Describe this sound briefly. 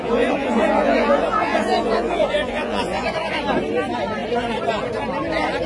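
A crowd of many people talking at once, a dense, steady babble of overlapping voices.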